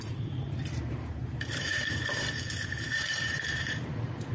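Crispy fried noodles rustling as a hand picks them off a plate and scatters them onto bowls of soup, in two short bursts about two and three seconds in, with a light click at the start.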